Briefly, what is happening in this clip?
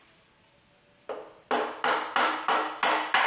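Mallet blows on the aluminium timing cover of a Pontiac 350 V8, knocking the stuck cover loose.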